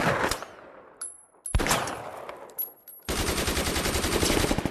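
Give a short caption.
Gunfire: a couple of heavy single shots with echoing decays.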